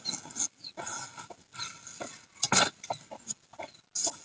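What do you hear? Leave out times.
Bottle gourd being split and sliced on a boti blade: scattered crisp cuts and knocks as the gourd flesh is worked against the blade and the wooden base.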